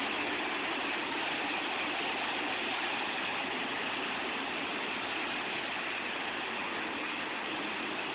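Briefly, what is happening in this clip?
A long freight train of open wagons rolling past.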